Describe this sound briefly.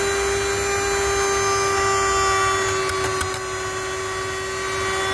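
Handheld rotary tool running at high speed with a steady high-pitched whine while its bit cleans inside a fitting on a toy steam engine's boiler. A few brief clicks come as the bit knocks against the engine's copper pipes.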